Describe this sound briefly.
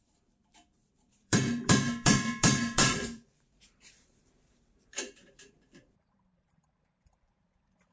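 Metal tools knocking and clicking on the seized valve fitting of an old brass blow torch held in a vise.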